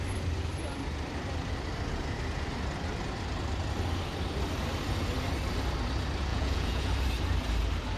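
City minibuses idling and pulling away close by, a steady low engine rumble over general street traffic noise, with voices in the background.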